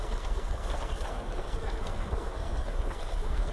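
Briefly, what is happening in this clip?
Steady rush of waterfall water, with a deep rumble underneath.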